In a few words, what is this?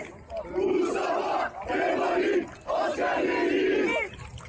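crowd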